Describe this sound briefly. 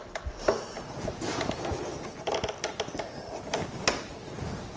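Light, irregular wooden knocks and clicks from a wooden guide jig being handled and worked down over a turned mahogany table leg.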